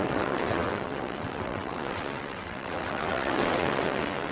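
Sea surf washing against rocks, rising and falling in swells, with wind rumbling on the microphone.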